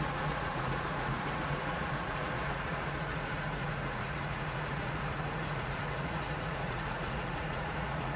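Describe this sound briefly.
Noorduyn Norseman's single radial engine running steadily, heard from on board the aircraft.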